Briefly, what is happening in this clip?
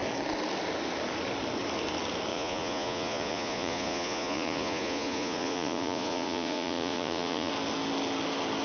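Supercharged 360 cubic-inch V8 of an AP5 Valiant held at high revs in a burnout, rear tyres spinning on the pad. The revs hold steady.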